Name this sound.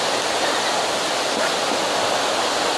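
ambient noise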